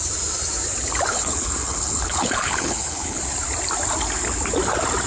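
Feet wading through a shallow, rocky creek: water sloshing and splashing irregularly, more often in the second half.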